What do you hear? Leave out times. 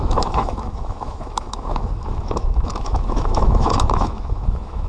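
Enduro mountain bike descending a rough dirt singletrack: tyres rolling over dirt and stones, with frequent knocks and rattles from the bike over bumps.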